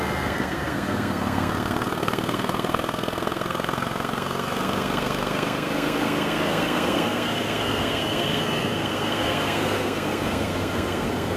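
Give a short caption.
Harley-Davidson V-twin motorcycle engine running under way, its note rising and falling as the rider rolls the throttle on and off, with a faint high whine that glides up and down.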